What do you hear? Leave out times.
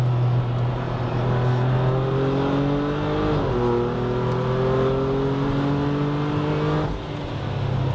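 BMW turbocharged straight-six heard from inside the cabin, accelerating hard through the gears on track.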